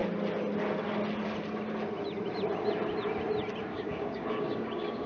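Embraer A-29 Super Tucano's Pratt & Whitney PT6A turboprop passing overhead, a steady propeller drone with a held low hum. From about two seconds in, a run of short high chirps sounds over it.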